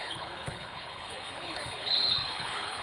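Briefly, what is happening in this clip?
A volleyball bouncing on a hard court with voices around the hall.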